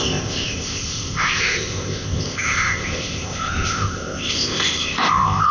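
Wild birds chirping and calling sporadically over a steady low outdoor background. About five seconds in, a louder, rapidly warbling tone starts and holds steady.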